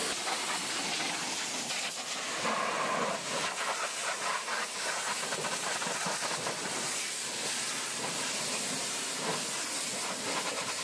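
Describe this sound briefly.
Pressure washer's high-pressure water jet spraying onto a car's wheel arch and door panels: a steady, loud hiss of the jet striking the bodywork.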